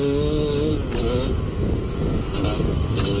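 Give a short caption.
Single-cylinder two-stroke engine of a 1996 Kawasaki KX250 dirt bike with an FMF Gnarly pipe, revving up and dropping back again and again as it is ridden hard through the gears, with wind and trail noise on the helmet microphone.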